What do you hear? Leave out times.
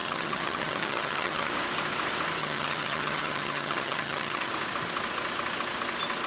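Heavy truck engines running with steady road traffic noise.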